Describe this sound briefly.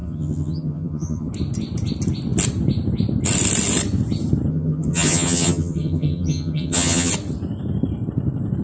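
Stick-welding arc crackling steadily as a stainless-steel electrode builds up weld on a motorcycle kick-start lever.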